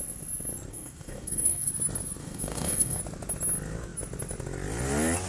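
Trials motorcycle engine running at low revs, then revving up sharply about four and a half seconds in as the bike climbs onto a boulder close by.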